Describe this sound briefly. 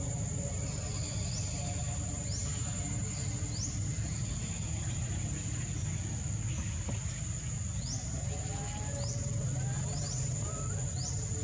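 Forest insects droning in a steady high-pitched tone, with frequent short chirps that slide down in pitch, over a low rumble.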